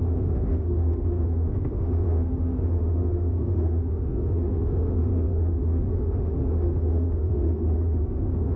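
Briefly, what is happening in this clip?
Steady rumble of wind buffeting a bike-mounted action camera's microphone, with road noise from a road bike riding on tarmac. A constant low hum runs under it.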